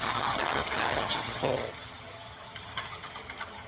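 Demolition excavator breaking up a building's roof: a cluster of loud crunching crashes of breaking material in the first two seconds, over the steady low hum of the machine's engine.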